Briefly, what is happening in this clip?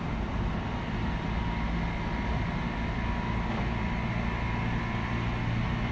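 Meitetsu 3100-series electric train running on the line, heard from on board: the low rumble of wheels and traction motors with the thin whine of its Toshiba IGBT-VVVF inverter, which slowly shifts in pitch.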